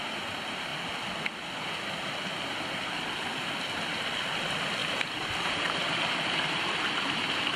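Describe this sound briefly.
Shallow creek running over rocks and small rapids.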